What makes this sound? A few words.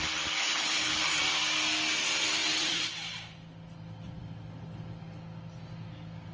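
drill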